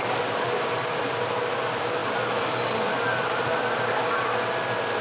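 Steady high-pitched chorus of summer insects, unbroken throughout, with one light click near the end.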